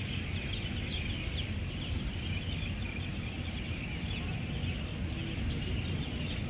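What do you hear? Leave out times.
Steady outdoor background din: a continuous high-pitched texture over a low hum, unchanging throughout, with no distinct calls or knocks.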